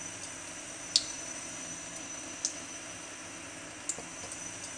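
Drinking fountain running: a steady water hiss with a faint high tone, and a sharp tick about every second and a half.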